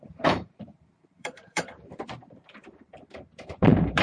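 A string of irregular clicks, knocks and rustling handling noises, with a louder, longer clattering burst near the end.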